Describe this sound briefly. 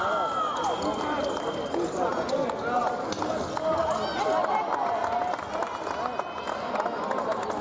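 Fencing-hall ambience: voices echoing around a large hall, over thuds of feet stamping on the piste and sharp clicks.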